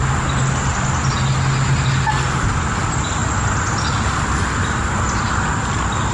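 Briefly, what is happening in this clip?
Steady chirring of insects, with a thin high steady tone throughout and a few faint clucks from Silkie chickens.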